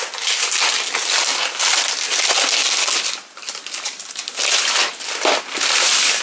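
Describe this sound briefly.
Paper and plastic rustling and crinkling in irregular bursts of handling: a printed sheet, a plastic packet and a rolled diamond painting canvas being picked up and unrolled.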